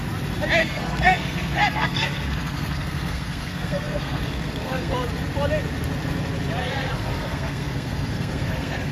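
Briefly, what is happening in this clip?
Football players shouting and calling to each other during play, over a steady low rumble.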